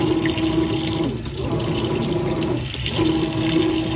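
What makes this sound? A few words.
washing machine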